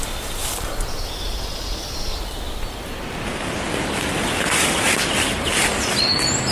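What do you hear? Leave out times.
Footsteps crunching and rustling through dry fallen leaves.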